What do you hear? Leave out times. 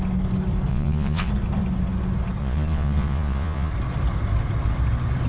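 Low, steady rumbling drone of a suspense soundtrack.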